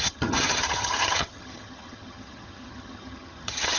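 Stick-welding (SMAW) arc crackling on steel plate in short bursts, broken and restruck: a brief break just after the start, a spell of about a second, a pause of about two seconds, then the arc struck again near the end. This on-off arcing is how a hole in the plate is filled bit by bit.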